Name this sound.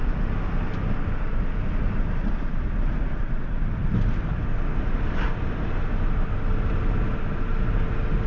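diesel truck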